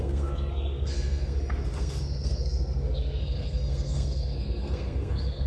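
Small birds chirping high, with a rapid trill in the middle, over a steady low rumble.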